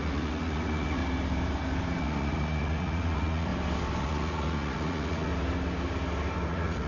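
200 hp outboard motor running steadily while trolling, a low even hum under the constant rush of churning wake water.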